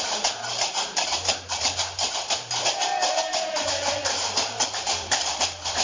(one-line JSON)
{"title": "Marrakech: Trance gnouwa party/ Trance Gnouwa Abend", "latitude": "31.63", "longitude": "-7.99", "altitude": "466", "timezone": "Europe/Berlin"}